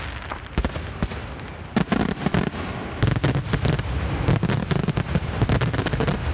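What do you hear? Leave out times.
Daytime fireworks display: rapid volleys of loud aerial shell bursts and bangs, the shells leaving coloured and white smoke.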